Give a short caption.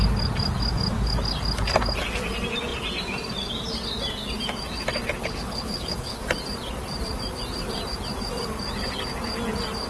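Honeybees buzzing as they fly in and out of a Warré hive entrance. Over the buzzing runs a steady, fast, high-pitched insect chirp.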